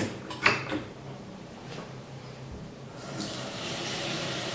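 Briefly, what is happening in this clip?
A few short clicks and squirts from a plastic pump soap dispenser being pressed.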